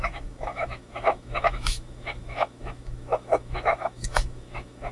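A felt-tip marker writing on paper: a quick series of short, faint scratching strokes.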